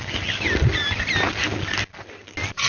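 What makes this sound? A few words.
water filling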